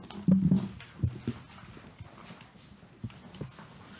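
Meeting-room quiet with two brief low voice sounds in the first second and a half, then a few light knocks or taps on the table.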